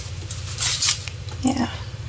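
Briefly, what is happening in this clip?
Silicone mold being flexed and peeled off a cured epoxy resin casting: faint rustling with a few small sharp clicks, over a steady low hum.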